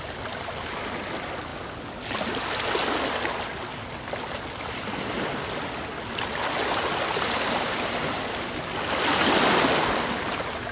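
Rushing water noise of an underwater recording, swelling and fading three times.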